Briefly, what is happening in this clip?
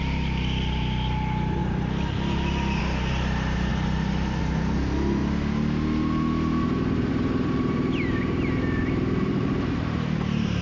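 Go-kart engine running under throttle, its pitch rising and falling with the corners. Short higher-pitched squeals of the tyres come in several of the turns.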